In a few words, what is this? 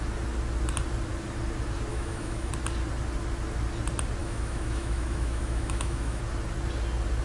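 computer mouse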